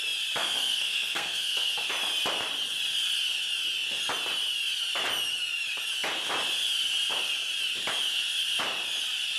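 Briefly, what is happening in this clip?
A barrage of bottle rockets from a beehive fireworks rack: a steady high shriek under a rapid, uneven string of cracks and bangs.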